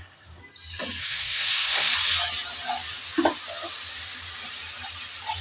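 Onion, garlic and spice masala sizzling in hot oil with a little added water in a non-stick kadai, stirred with a wooden spatula. The sizzle starts about half a second in, is loudest soon after, then settles to a steady sizzle with a few light scrapes.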